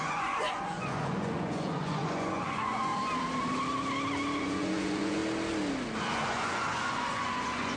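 Car engine revving hard and tyres squealing as a car speeds through a chase. The engine pitch climbs for a few seconds and drops about five and a half seconds in.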